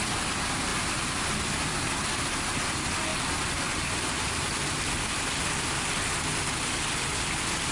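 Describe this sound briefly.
Heavy rain pouring steadily onto pavement and puddles, a constant hiss.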